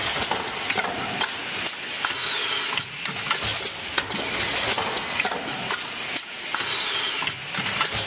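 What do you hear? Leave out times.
Automated diaphragm forming press running.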